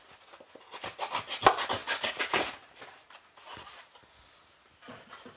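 A moulded paper-pulp egg tray being cut, with rapid rasping, sawing strokes through the cardboard. The strokes are loudest in a burst around the middle, with one sharp snap, then fade to fainter scraping.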